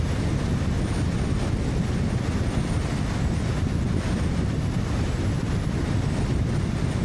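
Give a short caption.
Wind and road noise of a moving car, picked up by an action camera mounted on the car's outside: a loud, steady rumble with a faint high whine above it.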